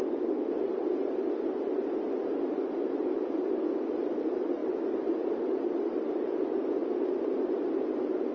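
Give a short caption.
Fan running with a steady, dull whoosh that never changes, weighted low with little hiss and no hum, beat or tone.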